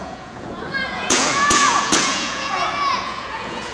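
Three sharp smacks in quick succession in a wrestling ring, about 0.4 s apart, a little over a second in. Voices shout over them.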